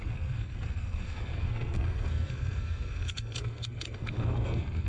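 Mountain bike riding a dirt forest trail: a steady low rumble of wind on the microphone and tyres on the ground. About three and a half seconds in there is a brief cluster of sharp clicks and rattles.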